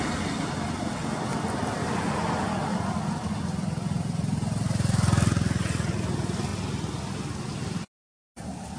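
Continuous rumble of a motor vehicle, swelling to its loudest about five seconds in as it passes and then easing, cut off by a brief moment of silence near the end.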